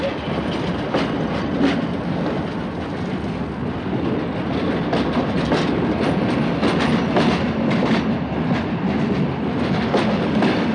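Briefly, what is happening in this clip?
French steam train moving off and running on, wheels clicking over rail joints in an uneven clatter under a continuous rumble that slowly grows louder.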